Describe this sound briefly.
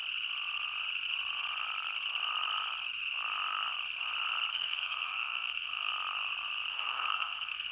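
A chorus of spadefoot toads calling.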